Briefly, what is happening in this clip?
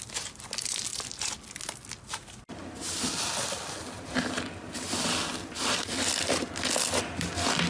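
Slime and a foam sponge being pressed, squeezed and kneaded by hand: dense crackling and crinkling pops.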